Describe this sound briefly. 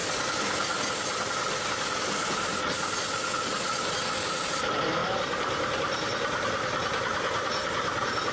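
Gravity-feed compressed-air spray gun hissing steadily as it sprays a coating, with a faint steady whistle in the hiss.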